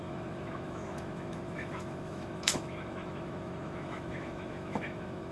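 Steady low background hum of a waiting room, with three faint short clicks: one near the middle and two close together near the end.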